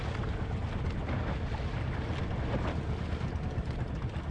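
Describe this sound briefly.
Small motorized outrigger boat's engine running steadily under way, a constant low drone, with wind and rushing water around the hull.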